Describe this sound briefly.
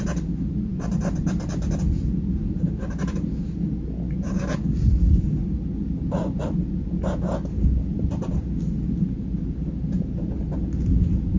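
Felt-tip marker scratching across paper in many short, separate strokes as jagged fur lines are drawn, over a steady low hum.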